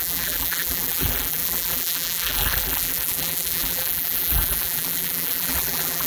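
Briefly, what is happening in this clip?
Garden hose throwing a fine, sprinkler-like fan of spray over a flower bed: a steady hiss of water falling on the leaves and soil.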